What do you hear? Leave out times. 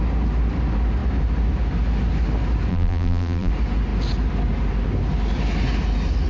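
Steady engine and road-noise rumble from inside a moving vehicle's cabin, deep and even throughout, with a faint constant hum above it.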